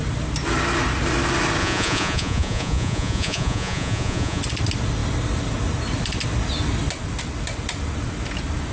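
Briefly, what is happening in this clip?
Torque wrench on an extension tightening cylinder head bolts to 40 Nm: scattered sharp clicks and a few short stretches of ratcheting, over a steady low rumble.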